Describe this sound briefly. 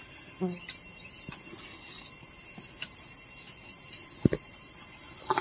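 Steady high-pitched trilling of insects.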